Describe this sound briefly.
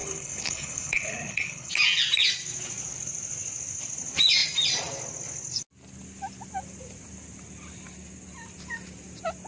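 Indian ringneck parakeets calling.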